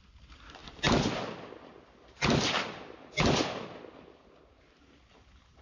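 Three gunshots, the first about a second in and the next two about a second apart, each trailing off in an echo.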